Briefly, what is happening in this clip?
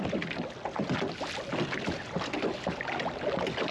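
Water slapping and splashing against the hull of a small boat in a chop, with wind buffeting the microphone.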